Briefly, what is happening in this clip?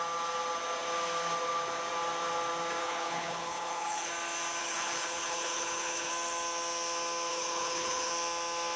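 CNC router spindle running steadily as it cuts wet stone, a loud machine sound with several steady tones.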